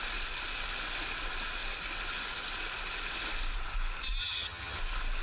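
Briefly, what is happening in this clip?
Fast-flowing river water rushing and gurgling around a wading angler, a steady loud noise with a low rumble underneath.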